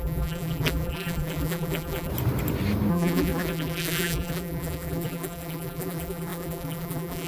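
Scratchy handling noise with bursts of fast, faint clicks over a low steady rumble, as a belt tensioner pulley is handled close to the microphone.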